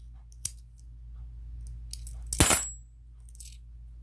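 Korean 500-won coins clinking as they are handled and dropped while being sorted by hand: a single click about half a second in, then a louder clatter of coins with a brief metallic ring about two and a half seconds in.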